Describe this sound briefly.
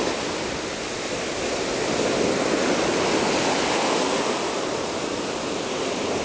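Ocean waves washing up on a beach.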